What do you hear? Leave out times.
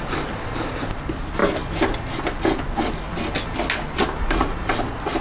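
Irregular light clicks, taps and rubbing of wood being handled by hand.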